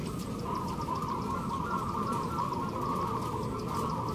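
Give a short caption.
A chorus of zebra doves in contest cages cooing over one another without a break.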